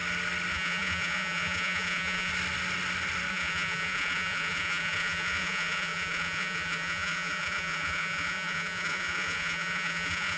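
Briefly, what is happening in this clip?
Ski-Doo touring snowmobile's engine running steadily at cruising speed on a groomed trail, heard from the rider's seat.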